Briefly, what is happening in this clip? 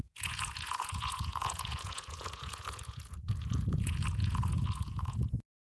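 Wind buffeting the microphone as a deep, irregular rumble.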